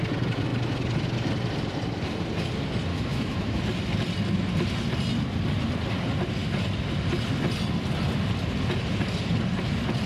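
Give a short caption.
ND2 diesel-electric locomotive approaching with a steady engine hum.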